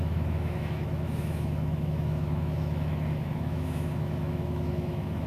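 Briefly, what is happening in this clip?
Sidewalk tractor with a front-mounted snowblower running steadily as it clears snow: an even, low engine drone.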